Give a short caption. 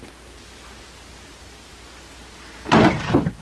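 Empty desk drawers being pulled open and pushed shut.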